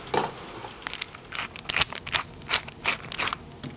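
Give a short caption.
Utensil clicking and knocking against a ceramic bowl while spaghetti is tossed in egg yolk sauce.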